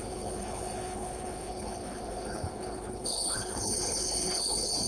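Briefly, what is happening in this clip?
Nebulizer compressor running steadily.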